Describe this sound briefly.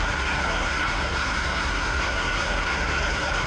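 AS350 B3e helicopter in flight.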